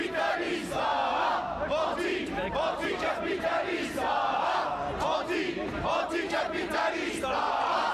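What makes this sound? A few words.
crowd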